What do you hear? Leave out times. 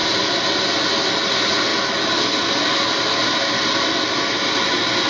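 A model jet turbine running with a steady whine.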